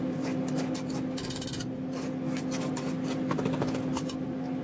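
Spatula scraping down the sides of a stainless steel KitchenAid stand-mixer bowl, a run of short irregular scrapes and rubs over a steady low hum.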